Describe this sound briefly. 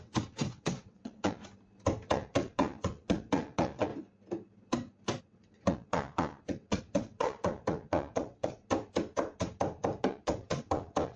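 A metal blade chopping and scraping thick frost build-up inside a freezer.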